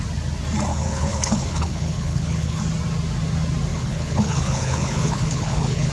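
A steady low hum of a running engine, with a few faint ticks over it.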